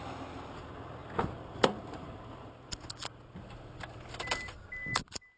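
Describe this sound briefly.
A car engine idling steadily.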